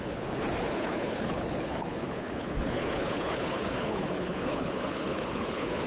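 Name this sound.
river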